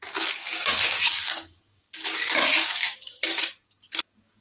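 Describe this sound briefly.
Wooden spoon scraping ground nuts and crushed gond off a steel plate into a steel kadhai of roasted wheat flour, the plate clinking on the pan: a string of separate scrapes and clinks.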